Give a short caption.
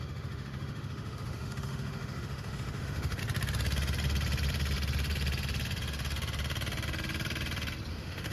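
A motorboat's engine running steadily with a low hum.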